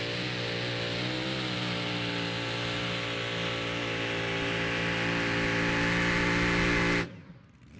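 Mini Modified pulling tractor's engine running steadily under load, its pitch and loudness slowly rising, then cutting off abruptly about seven seconds in.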